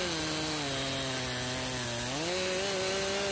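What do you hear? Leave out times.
Stihl two-stroke chainsaw cutting into an ash trunk. The engine pitch dips under load and recovers, with the throttle revved up and down several times between cuts.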